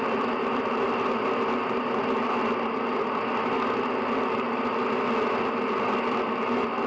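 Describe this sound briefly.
Bathroom exhaust fan running steadily: an even, unchanging whir of moving air with a low motor hum.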